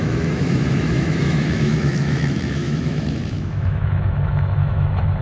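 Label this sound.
quad engine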